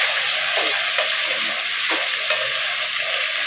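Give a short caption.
Cubed raw potatoes sizzling as they hit hot mustard oil in a clay pot, stirred with a plastic spatula.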